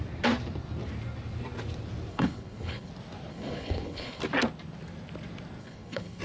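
Wet slaps and knocks of whole red snapper and carcasses being flipped, dropped and laid down on a plastic fish-cleaning table, about five sharp hits a second or two apart, with a double hit around the middle.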